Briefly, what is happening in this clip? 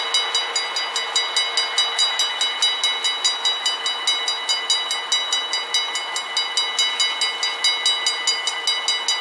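Dutch level-crossing warning bells ringing rapidly and evenly while an NS Sprinter electric train passes.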